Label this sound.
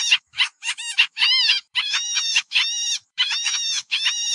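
pied triller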